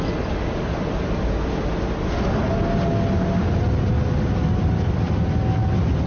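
Ferry engines rumbling, heard from the open deck with water wash and wind on the microphone; the low rumble grows heavier about two and a half seconds in. A ship's horn cuts off right at the start.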